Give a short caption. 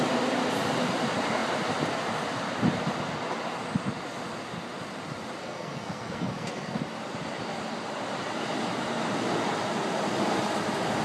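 Electric commuter trains passing on the tracks below.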